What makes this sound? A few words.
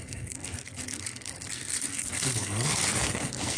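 plastic mailer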